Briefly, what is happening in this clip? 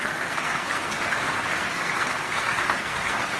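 Hail and heavy rain falling on a paved courtyard, grass and plants: a loud, dense, steady hiss of countless small impacts, without let-up.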